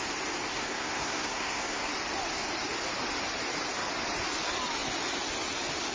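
Water rushing and foaming down a shallow stone-lined garden cascade channel, a steady, even rush of splashing water.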